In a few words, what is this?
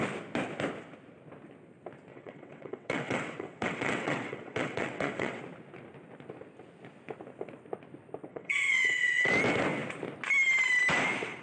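fireworks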